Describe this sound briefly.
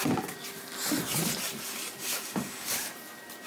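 Cardboard boxes scraping and rubbing against each other as a boxed laptop is slid out of a tightly packed cardboard carton.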